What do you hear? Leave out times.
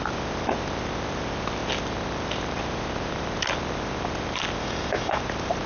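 Mostly near silence.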